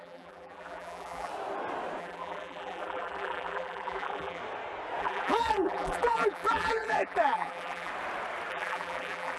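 Football stadium crowd noise, a steady hubbub that swells about half a second in, with a man on the touchline bellowing a few loud shouts at the players around the middle ("Stå upp för helvete!").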